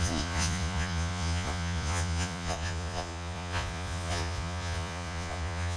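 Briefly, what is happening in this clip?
Scattered light metallic clicks and taps as bolts are started by hand through a cast thermostat housing on a diesel engine, over a steady low hum.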